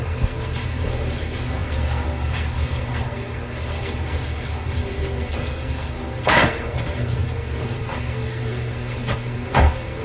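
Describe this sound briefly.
Knocks, clatters and rubbing from a toilet being cleaned by hand.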